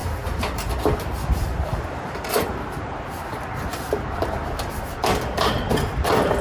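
Knocks and clunks from the top cover of an AC condenser unit being handled and seated by hand: a few scattered light knocks, then three louder ones a little past halfway.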